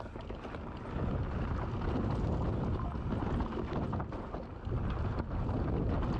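Mountain bike rolling down a rough, rocky dirt trail: tyres crunching over stones and the bike rattling and knocking with many small clicks, with wind noise on the microphone. It gets louder about a second in.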